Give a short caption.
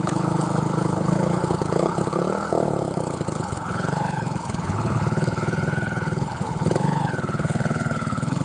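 Trials motorcycle engine running at low speed and revving up and down in short throttle blips as the bike climbs over rocks.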